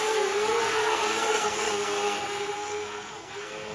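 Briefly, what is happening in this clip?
Engines of a field of topless modlite race cars running at racing speed.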